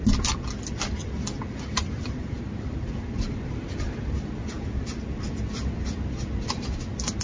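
Foam sponge brush dabbing and stroking sealer onto an air-dry clay spoon rest: faint scattered taps and scratches, with a few louder knocks right at the start.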